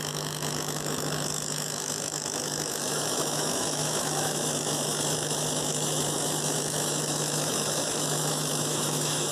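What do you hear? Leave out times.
Hand-held electric spray gun running continuously, a steady motor hum under the hiss of liquid spraying onto an embroidery machine head's needle-bar parts to clean them.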